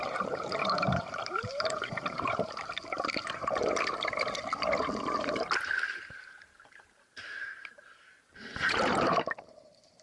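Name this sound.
water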